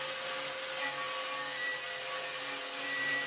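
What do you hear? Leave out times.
Angle grinder with a wire cup brush scouring rust off a steel oil lamp's tank: a steady motor whine under the scratching of wire on metal.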